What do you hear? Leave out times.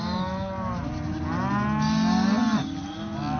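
A herd of cattle mooing and bawling without a break, many overlapping calls of differing pitch.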